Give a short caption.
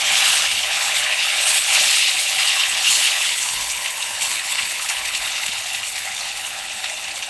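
Marinated beef steaks sizzling in oil on a hot iron tawa.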